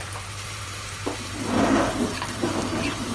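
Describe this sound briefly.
Hand stirring wet gram flour batter in a ceramic bowl, with scattered sharp knocks against the bowl over a steady hiss.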